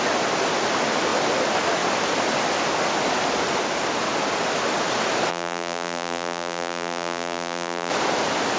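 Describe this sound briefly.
Rocky mountain creek rushing steadily over boulders and through riffles: a constant, even roar of whitewater.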